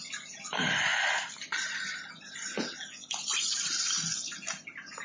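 Water being sucked up and squirted out with a 60 ml plastic syringe during an aquarium water change. There is a short burst of slurping water about half a second in, a tick about two and a half seconds in, and a softer run of water sound around three and a half seconds in.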